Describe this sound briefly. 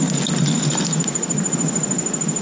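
A steady high-pitched insect trill, finely pulsed.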